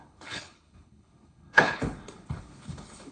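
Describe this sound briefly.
A few sharp knocks and clunks of handling.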